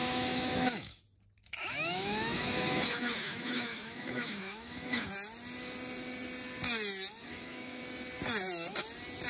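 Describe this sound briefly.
A 12 V cordless mini angle grinder with a flap disc, its motor whine dipping in pitch again and again as the disc is pressed against the edge of a wooden board, with rasping sanding noise at each contact.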